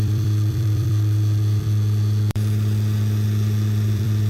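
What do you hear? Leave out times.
Cabin drone of a 1988-built Dornier 228's twin TPE331 turboprop engines and propellers in steady cruise: a constant, loud low hum with overtones over a rushing noise.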